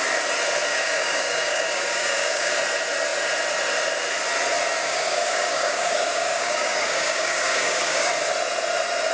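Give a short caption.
Handheld hair dryer with a concentrator nozzle switched on and running steadily, a constant whine over the rush of air.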